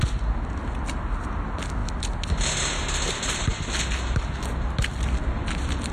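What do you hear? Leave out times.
A basketball bouncing on an outdoor tarmac court: a string of sharp bounces at uneven intervals.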